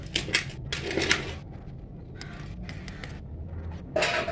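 A handful of short clinks and scrapes of miniature cooking utensils and small pots being handled and set down.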